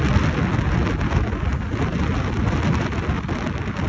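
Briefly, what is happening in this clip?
Wind rushing over a phone's microphone on a moving motorbike, a dense steady rush with road and traffic noise underneath that swells and eases with speed.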